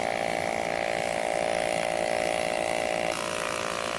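Welding arc on an aluminum pipe, a steady buzzing hum. Its tone shifts about three seconds in.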